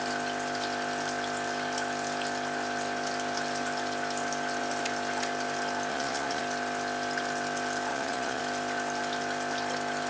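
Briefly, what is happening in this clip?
Aquarium pump running with a steady hum, with water trickling.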